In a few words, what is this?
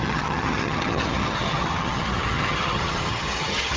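power window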